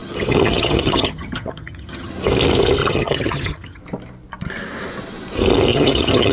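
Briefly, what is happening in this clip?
A person drinking from a water fountain.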